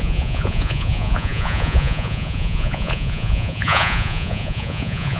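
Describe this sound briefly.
Small Aegean Sea waves washing and lapping at the shore.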